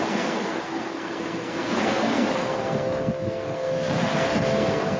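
Wind harp (aeolian harp) strings sounding steady tones in the wind: a low tone fades out about a third of the way in, and two higher tones come in about halfway and hold. Behind them is a constant rush of wind on the microphone and water.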